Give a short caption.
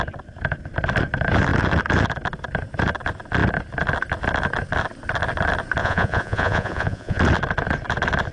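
Wind buffeting and rumbling on a moving bike-carried action camera, with many irregular knocks and rattles as it jolts over brick paving, and a steady high hum.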